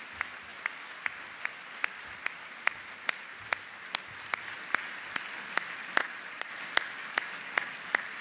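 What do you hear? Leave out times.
Audience applauding.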